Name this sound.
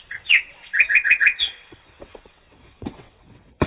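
car wind noise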